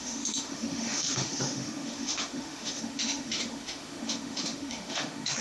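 Computer keyboard keys and mouse buttons clicking while a search term is typed: about a dozen sharp, irregularly spaced clicks, faint, over a low steady hum.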